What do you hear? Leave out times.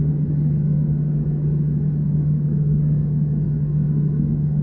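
Steady low drone and hum inside the cabin of a Boeing 737-700 standing on the ground, unchanging throughout.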